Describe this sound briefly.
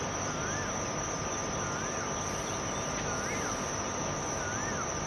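Steady, unbroken high-pitched insect chorus, with a few faint short chirps scattered through it.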